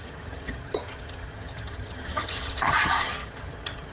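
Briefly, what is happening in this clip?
Chef's knife cutting soaked dried shiitake mushrooms on a wooden cutting board.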